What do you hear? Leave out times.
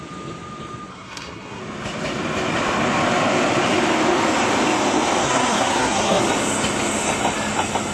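Rhaetian Railway passenger train passing close by, its coaches rumbling over the rails with some clickety-clack.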